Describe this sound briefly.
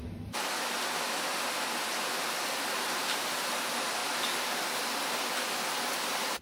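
A low steady rumble.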